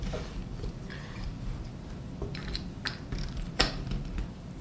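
Light clicks and knocks of hands handling small clear-plastic robot car chassis, several scattered taps with a sharper knock about three and a half seconds in, over a low steady hum.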